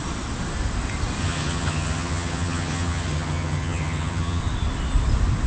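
Woodland outdoor ambience: a low, uneven wind rumble on the microphone with a few faint bird calls, and a louder call starting right at the end.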